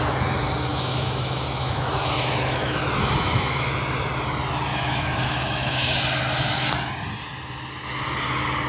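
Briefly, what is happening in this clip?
Combine harvester's engine and threshing machinery running steadily while it cuts wheat, with a low drone under a broad rushing noise, growing fainter as the machine draws away.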